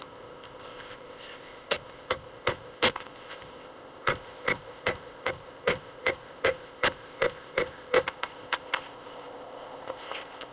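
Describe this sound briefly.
A wooden peg is hammered into the joint of a green-branch stick chair, making sharp wooden knocks.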